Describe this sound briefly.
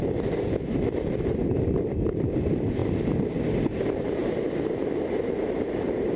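BMW K1600GT inline-six touring motorcycle under way: a steady rush of wind and road noise, with a low engine hum rising out of it at times.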